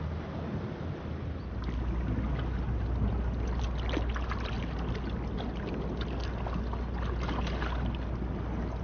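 Water splashing and sloshing as a plastic bag is swished and filled in a shallow rock pool, in quick irregular splashes through the middle of the clip. Under it, a steady low rumble of wind on the microphone that sets in about one and a half seconds in.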